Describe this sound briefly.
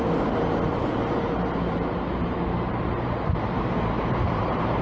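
Road traffic: a vehicle engine running steadily.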